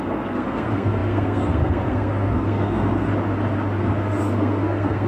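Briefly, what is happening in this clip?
Steady background rumble and hiss.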